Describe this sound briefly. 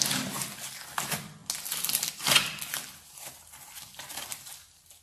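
Hands squishing and folding a large mass of old slime mixed with foam clay, beads and glitter, giving a sticky squishing with many small crackles.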